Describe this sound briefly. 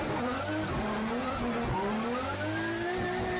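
Toyota GR86 D1GP drift car heard from inside the cockpit, its engine revving hard, the pitch climbing, holding and dropping again and again through the drift run. Tyres squeal and skid under it.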